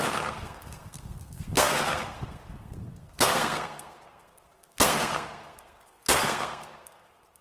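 Five shots from a Taurus 905 9mm revolver firing full-metal-jacket rounds double action, spaced about one and a half seconds apart, each trailing off over about a second.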